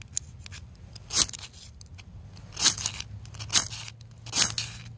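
Steel striker scraped down the ferrocerium rod of a Lightning Strike fire starter six times, short sharp scrapes about a second apart, the first the loudest. Each strike throws sparks at a fire-square tinder, and the strikes keep coming because the tinder has not yet caught.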